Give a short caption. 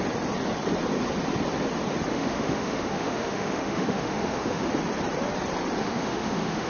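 Steady rush of water flowing over a rocky stream bed, unbroken throughout.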